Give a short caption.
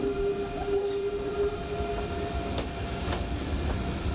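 Passenger coaches rolling past on a curved track, with steady rumbling wheel noise and wheel flange squeal.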